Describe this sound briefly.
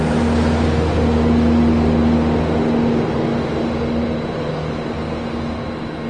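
Bobcat skid-steer loader's engine running close by.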